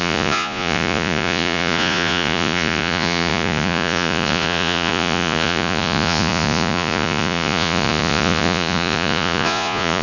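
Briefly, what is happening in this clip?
Busy city street traffic: a steady din of bus and motor engines and road noise, with vehicle horns tooting now and then.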